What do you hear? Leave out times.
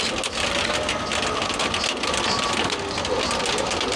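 Rain falling steadily in a rainstorm, with a dense patter of drops ticking on nearby surfaces.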